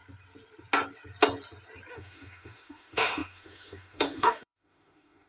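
Spatula stirring and scraping through a simmering sem-bean and potato curry in a nonstick frying pan, in about five short scrapes. The sound cuts off abruptly near the end.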